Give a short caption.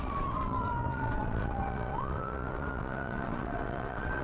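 Police car siren on wail: a slow falling glide.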